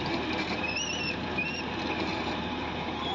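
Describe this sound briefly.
Tata Hitachi 110 crawler excavator's diesel engine running under load while the loaded bucket is lifted and swung, with a steady low hum, a rattling mechanical din and wavering high squeaks.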